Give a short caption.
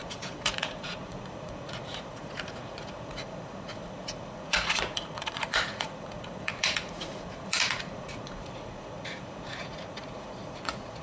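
Thin plywood puzzle pieces clicking and tapping as they are pressed and snapped into the slots of a wooden 3D model, with soft scraping of wood against wood between.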